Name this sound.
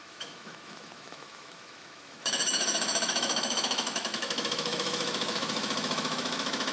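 jackhammer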